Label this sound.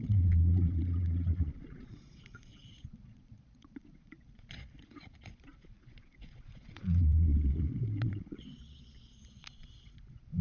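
water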